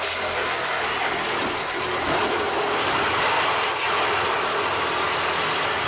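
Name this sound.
reciprocating saw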